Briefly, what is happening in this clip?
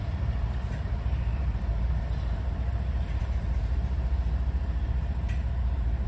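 Freight train rolling past close by: a steady low rumble of wheels and diesel locomotive power.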